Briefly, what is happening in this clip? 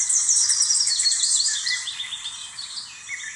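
Many small birds chirping and twittering in the trees, with stretches of dense, high-pitched trilling.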